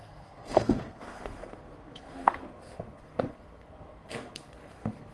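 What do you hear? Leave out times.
Steel truck-crane and winch parts being handled and set down while unpacking: irregular knocks, clunks and clinks.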